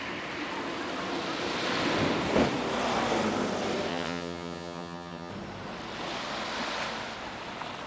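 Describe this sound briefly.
Small waves breaking gently and washing up a sandy beach on a calm sea.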